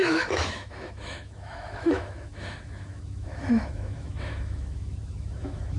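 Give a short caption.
A human voice gasping and crying out in agitation.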